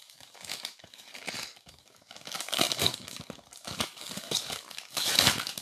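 Clear plastic cellophane wrap crinkling and tearing as it is peeled off a cardboard box. Rapid crackly rustling grows busier and louder from about halfway through.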